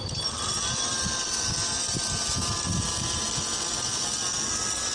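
Small electric motor in a pink toy appliance running: a steady high whirring hiss with a thin whine that rises briefly as it spins up just after the start. Light knocks of the plastic toy being handled sound underneath.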